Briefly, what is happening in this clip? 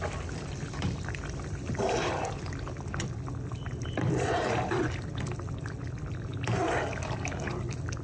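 A metal spoon stirring a pan of thin, brothy sauce.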